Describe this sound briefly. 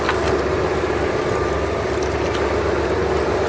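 Steady engine drone of the fishing boat, running at an even pitch, with a few faint clicks over it.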